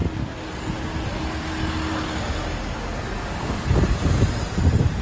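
City street traffic: a car running close by, with a steady hum that stops a little over two seconds in, then heavier low rumbling near the end.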